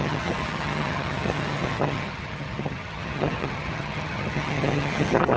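Strong wind buffeting the microphone in irregular gusts, over the steady rush of breaking surf.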